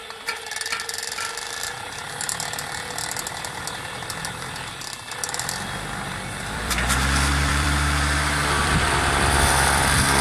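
Small 12-volt printer motor driving a soda-can siren rotor in stuttering spurts as a bare wire is tapped on and off, a rapid irregular clatter. About six seconds in it settles into a steady, louder low hum with a rush of air from the spinning can.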